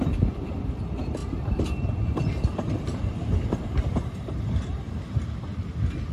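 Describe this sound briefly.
Narrow-gauge steam train of wooden bogie coaches running past: a steady rumble of wheels on track with clicks over rail joints.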